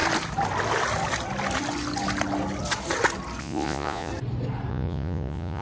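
Shallow floodwater splashing and sloshing as someone wades through it over cobblestones, with repeated sharp splashes, for about four seconds. It then cuts abruptly to a quieter steady low hum.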